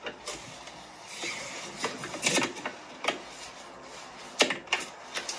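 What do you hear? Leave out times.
Irregular clatter, knocks and rubbing as a heavy RV shore-power cable with a plastic plug is handled and stuffed into a trailer's storage compartment.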